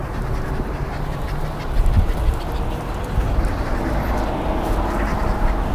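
Shiba Inu panting, over a low rumble that gets louder about one and a half seconds in.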